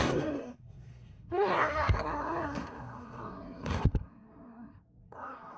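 A child's voiced dinosaur roar, made with the mouth during toy play: a short harsh burst, then a long cry that falls in pitch, and a shorter one near the end. A few sharp plastic knocks from the toys come about three and a half seconds in.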